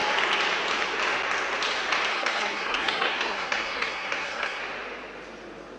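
Audience applauding, with dense clapping that dies away about four and a half seconds in, leaving a few scattered light taps.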